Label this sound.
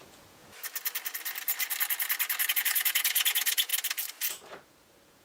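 ratchet wrench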